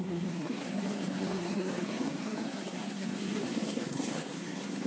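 A small engine running steadily at an even speed, with no rise or fall in pitch.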